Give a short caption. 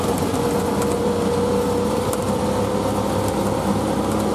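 Track-equipped utility vehicle driving over a snowy mountain road: the engine and track drive run steadily with a low hum and a whine that drifts slowly up and down in pitch.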